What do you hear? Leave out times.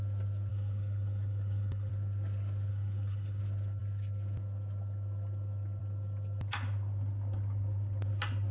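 Chef's knife slicing a cucumber on a cutting board, with metal chopsticks laid alongside to stop the blade.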